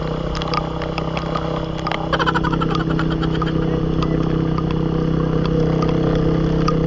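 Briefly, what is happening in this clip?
Kawasaki Fury 125 motorcycle engine running steadily while it pushes through deep floodwater with its muffler submerged, held revved with the front brake on to keep exhaust pressure up so water cannot get into the engine through the exhaust.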